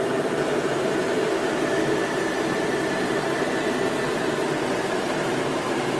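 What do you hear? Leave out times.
Steady engine and airflow noise of a military training aircraft heard from inside its cockpit as it takes off and climbs out.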